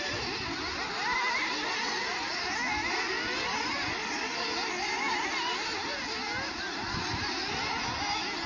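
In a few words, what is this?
RC car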